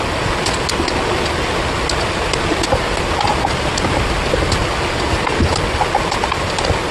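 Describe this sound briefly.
Wooden jigsaw pieces clicking and tapping against each other and the tabletop as they are picked up and fitted into place.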